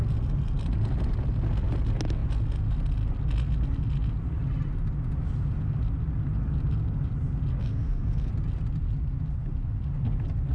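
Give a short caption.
Car cabin noise while driving: a steady, loud low rumble of engine and tyres on the road, with a few faint clicks now and then.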